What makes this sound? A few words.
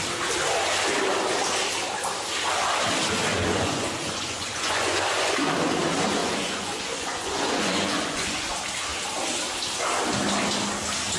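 wading water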